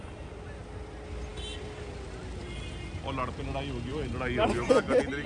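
Low, steady rumble of a traffic jam of cars, with men's voices talking over it from about three and a half seconds in.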